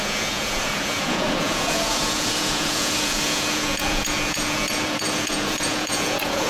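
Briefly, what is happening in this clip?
Metal lathe change gears and a steel shaft clicking together as they are handled.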